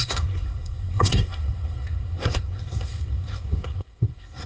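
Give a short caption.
Metal binder clips clattering onto a cutting mat.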